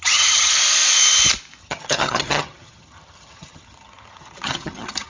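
Makita cordless drill run free for about a second, a steady motor whine that cuts off suddenly: a quick test that the drill runs. It is followed by a few clattering knocks of the drill and its plastic case being handled.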